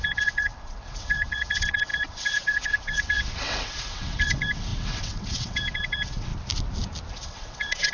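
Rutus Alter 71 metal detector giving quick runs of short, high beeps in several bursts as the coil sweeps over buried metal in the ground.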